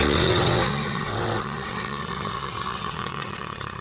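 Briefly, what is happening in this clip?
110cc single-cylinder four-stroke pit bike engine on a converted mobility scooter, revving hard as the scooter accelerates.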